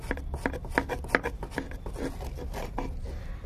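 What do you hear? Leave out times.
A thin wooden stick scraping and rubbing sulphur powder across the weathered wooden entrance board of a beehive.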